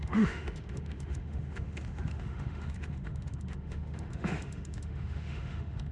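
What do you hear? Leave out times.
Large spinning reel and rod being worked.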